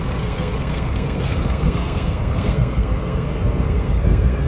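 Wind buffeting the microphone on a moving road vehicle, over a steady low rumble of engine and tyres; the noise grows gradually louder.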